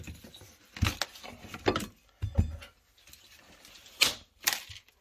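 Pinned timber skirting board being prised off a wall with a lever bar and pulled away by hand: about five irregular sharp cracks and knocks as it comes loose.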